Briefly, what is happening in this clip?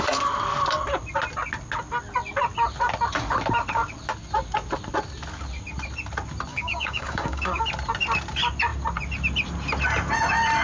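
Chickens clucking in short bursts of calls while they peck grain from a metal bowl, their beaks striking the bowl in many sharp ticks.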